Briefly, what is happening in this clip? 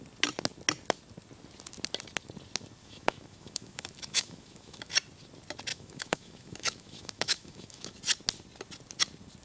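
Small campfire of sticks crackling, with frequent sharp, irregular pops at uneven spacing.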